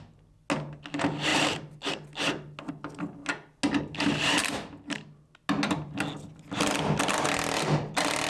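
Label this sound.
impact wrench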